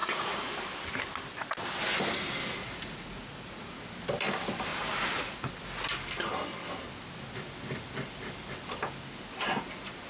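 Irregular clicks and short rustling scrapes, with the sharpest clicks about one and one and a half seconds in, and smaller scattered ticks later.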